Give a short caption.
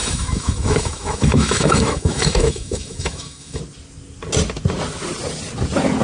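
Rustling and knocking of hands working at a car door panel, feeding speaker wiring through the plastic sheet behind the trim as the door trim goes back on.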